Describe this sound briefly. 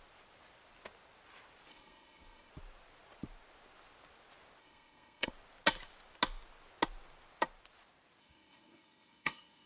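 Wood being struck with a hand tool, as in chopping.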